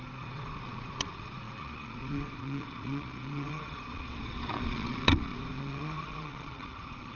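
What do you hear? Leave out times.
Snowmobile engine heard from on board, its pitch rising and falling as the throttle is worked along a snowy trail.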